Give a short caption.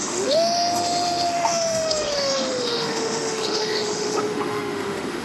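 Outdoor forest ambience: many small birds chirping and trilling over a steady rushing hiss.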